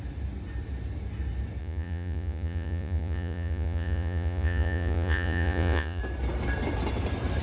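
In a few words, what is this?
passenger train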